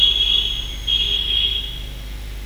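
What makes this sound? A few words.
tone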